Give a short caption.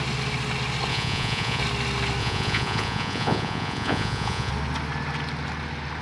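Caterpillar 375L hydraulic excavator's diesel engine running steadily as the machine digs and dumps.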